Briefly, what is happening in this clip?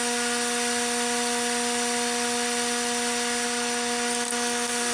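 Steady electric hum with a stack of evenly spaced overtones.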